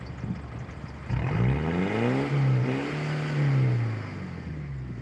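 Land Rover Discovery's Tdi diesel engine revved from idle: the pitch climbs about a second in, holds high for a couple of seconds, then falls back toward idle near the end. It is a blip of the throttle to show how healthy the engine is.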